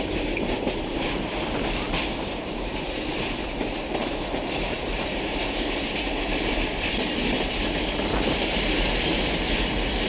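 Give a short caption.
Passenger train running along the track, heard from an open carriage window: a steady rush of wheel and wind noise with scattered sharp clicks as the wheels cross rail joints.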